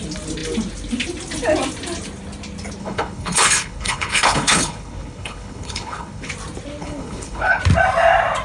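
A rooster crowing near the end, one long call with a slightly falling pitch. Around the middle come a few short, sharp noises, like water splashing or something clattering.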